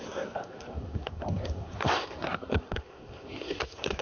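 A few scattered footsteps and knocks, the loudest about two seconds in, with faint voices early on.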